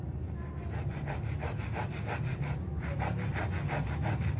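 A thin hand-held saw blade sawing into a small strip of wood in quick short back-and-forth strokes, about six a second. The strokes come in two runs with a brief pause in the middle, over a steady low hum.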